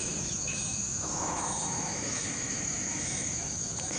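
Steady, high-pitched drone of an insect chorus, fairly quiet.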